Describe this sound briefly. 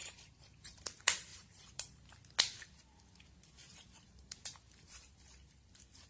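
Glossy eyeshadow-mixed slime being squeezed and kneaded in the hands, making irregular wet clicks and pops.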